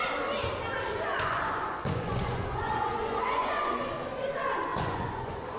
Plaça de Sant Felip Neri
Kids having freetime before lunch in a public square, famous for its historical influence. In this square, during the civil war, people was executed by firing squad.